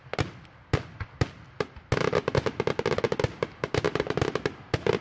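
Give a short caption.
Daytime fireworks bursting overhead.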